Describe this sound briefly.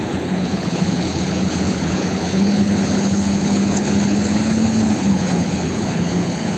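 Heavy diesel engines of a Hitachi EX2500 mining excavator and a Komatsu HD785 haul truck running as the shovel loads the truck: a steady deep drone whose pitch rises and falls a little as the engines work.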